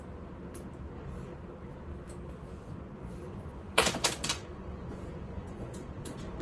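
A quick cluster of sharp clicks about four seconds in, then a softer click near the end, over a low steady room hum: the metal clasps on the ends of a leather bag strap clicking as the strap is handled.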